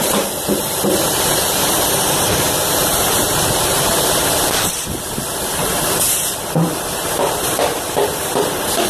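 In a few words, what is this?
factory machinery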